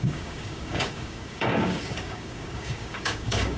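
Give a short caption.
A door being handled and shut.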